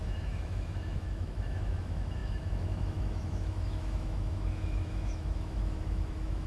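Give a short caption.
Diesel freight locomotives running in the distance as a train approaches: a steady low rumble with a faint steady hum.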